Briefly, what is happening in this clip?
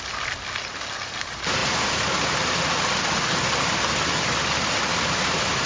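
Steady rushing outdoor noise that jumps abruptly in level and character several times, with faint voices now and then.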